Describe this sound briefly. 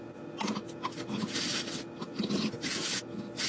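A plastic treat bag crinkling and small dry dog treats tumbling into a glass jar, in several short, uneven bouts of rustling and clatter, over a steady low hum.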